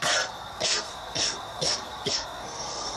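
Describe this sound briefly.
A man coughing hard after inhaling smoke from a glass pipe.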